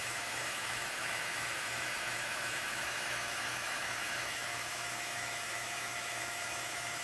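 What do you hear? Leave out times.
Vacuum pump running steadily, pulling a vacuum on a chamber to degas freshly mixed Alumilite resin.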